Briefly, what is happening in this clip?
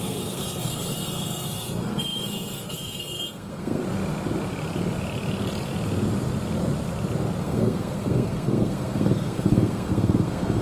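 Electric commuter train approaching along the tracks.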